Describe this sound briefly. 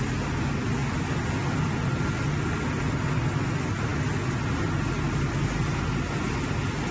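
Wood pellet production line machinery running: a loud, steady industrial hum and rushing noise from the plant's motors and conveyors, with a faint high steady whine.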